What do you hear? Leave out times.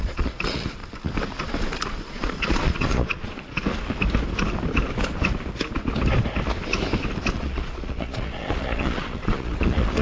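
Mountain bike riding fast down a rocky trail: tyres crunching and rattling over loose rock and dirt, with a close run of clicks and knocks from the bike over a steady low rumble.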